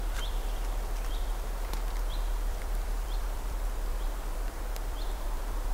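A small bird repeating a short, high chirp about once a second over faint outdoor background, with a few faint clicks.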